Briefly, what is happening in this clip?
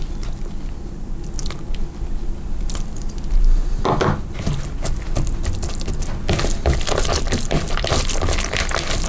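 Hands kneading and squeezing a crumbly food mixture in a plastic mixing bowl: a dense run of small crunching, crackling sounds.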